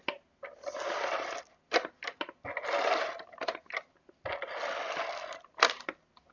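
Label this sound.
paper rubbing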